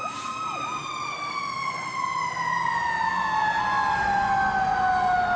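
Fire engine sirens as a Seagrave Marauder II pumper drives away on a call. One siren tone falls slowly and steadily in pitch throughout, over a faster siren sweep that repeats about twice a second and fades as it goes.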